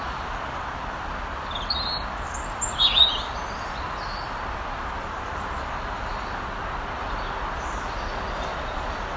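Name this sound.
robin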